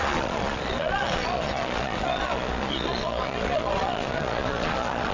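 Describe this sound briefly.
Scattered shouts and calls from rugby players and sideline onlookers.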